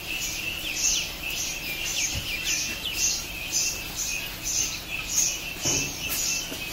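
Steady outdoor chirping: a high-pitched chirp repeating evenly about twice a second over a continuous higher trill, with a few quick falling chirps.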